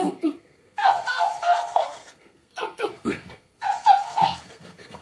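A dog yipping and whining in short bursts at a talking hamster toy, a mimic plush that records sounds and plays them straight back in a higher, sped-up voice. The dog's sounds and the toy's squeaky replays alternate with short pauses between.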